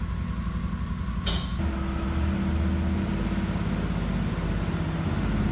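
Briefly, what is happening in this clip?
Can-Am Defender's V-twin engine idling steadily.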